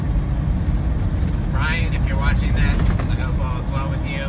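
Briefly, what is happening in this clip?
Steady low rumble of engine and road noise inside a tractor-trailer cab cruising at highway speed.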